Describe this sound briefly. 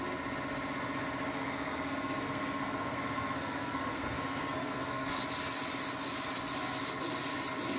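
Gravity-feed spray gun hissing as it sprays enamel onto an MDF cabinet, in three spells.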